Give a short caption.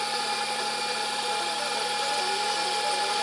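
Metal lathe running and turning a shaft with a cleanup cut, a steady whine with several constant tones.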